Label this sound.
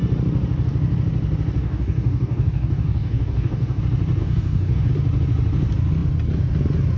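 motorcycle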